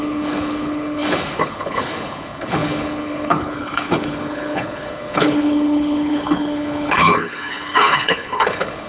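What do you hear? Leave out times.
Geka 80-tonne hydraulic steelworker punching holes in steel plate.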